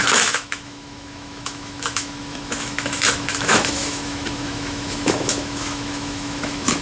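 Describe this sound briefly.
Scattered light clicks and taps of small metal camera parts and tools being handled and set down on a work table, a dozen or so at uneven intervals, over a faint steady hum.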